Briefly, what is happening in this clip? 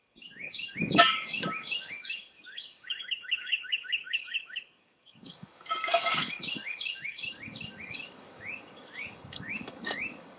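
Songbirds singing: repeated trills of quick down-slurred chirps, phrase after phrase.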